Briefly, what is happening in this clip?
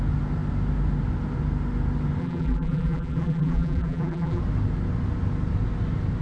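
Steady low hum inside a Shanghai Metro Line 15 train car standing at a station platform, with a few constant low tones from the car's running equipment and ventilation.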